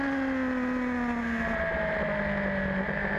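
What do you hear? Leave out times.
Racing superbike's engine heard from the bike itself at racing speed. Its pitch climbs under hard acceleration and sinks as the rider brakes and shifts down, several times over, with wind rushing over the camera microphone.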